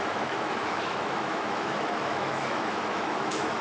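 Steady fan-like hiss of room noise, with two short soft ticks late on.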